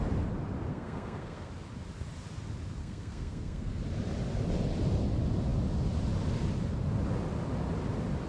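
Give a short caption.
Ocean surf breaking and washing up a sand beach, with wind buffeting the microphone.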